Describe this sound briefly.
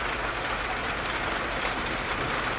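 Steady rain falling.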